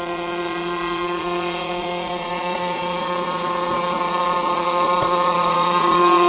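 A radio-controlled airboat's model engine and air propeller running at speed, a steady, even-pitched drone with many overtones. It grows louder toward the end as the boat comes closer.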